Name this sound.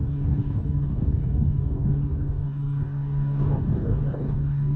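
model airplane motor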